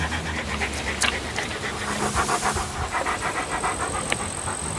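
A large dog panting with its mouth open, in quick, even breaths.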